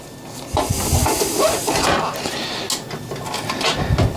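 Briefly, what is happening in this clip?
Handling noise from a computer power supply unit being moved into place behind a PC case and its cable plugged in: a few separate sharp clicks and knocks with soft rustling between them.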